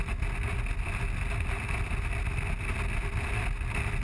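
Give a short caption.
Steady wind rush and engine drone of a BMW R1200 boxer-twin motorcycle cruising at road speed, with wind buffeting the bike-mounted microphone.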